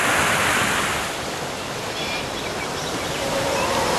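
Surf washing up a sandy beach, a steady rushing wash that eases after about a second. Faint high chirps are heard around the middle, and faint steady tones come in near the end.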